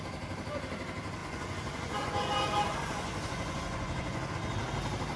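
A motor running steadily with a low rumble, and a short horn toot about halfway through.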